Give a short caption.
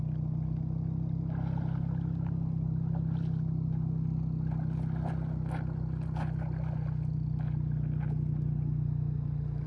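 A steady low mechanical hum, like a motor running, throughout.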